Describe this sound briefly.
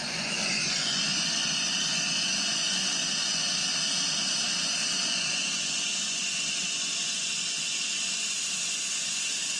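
Turbo torch flame burning steadily with a loud hiss while heating a copper pipe joint for silver brazing.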